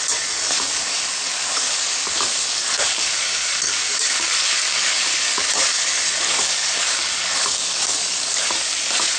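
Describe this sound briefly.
Ilocos longganisa sausages sizzling in oil in a metal wok, the sizzle growing steadily louder.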